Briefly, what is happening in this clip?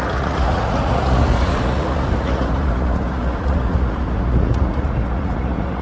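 Airbus A320-family airliner's jet engines during landing: a broad jet rush that swells as the plane passes.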